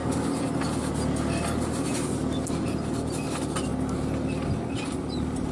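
Fendt 415 Vario tractor engine running steadily under load while pulling a four-furrow mounted plough through the soil, with scattered faint clicks.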